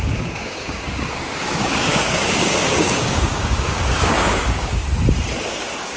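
Small surf breaking and washing up on a sandy beach, with wind buffeting the microphone in gusts and a short thump about four and a half seconds in.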